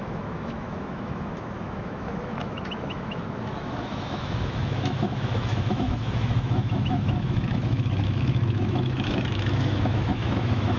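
City street ambience: car traffic with wind buffeting the microphone, the low rumble growing stronger about halfway through.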